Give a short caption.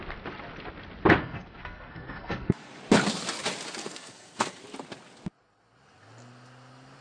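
A motorcycle slamming into the side of a car in a crash test: a sharp crash of metal and breaking windshield glass, heard again from several camera angles.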